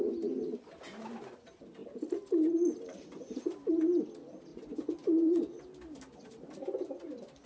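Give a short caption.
Racing pigeons cooing again and again.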